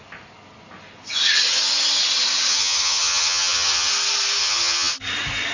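Bath tap turned on: water gushing from the tap into a bathtub, starting suddenly about half a second in as a loud, steady rush. It breaks off for an instant near the end and then carries on.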